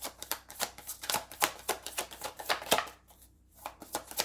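Tarot deck being shuffled by hand: a quick, irregular run of card slaps and flicks, with a brief lull about three seconds in.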